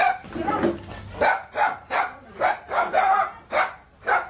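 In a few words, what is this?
dog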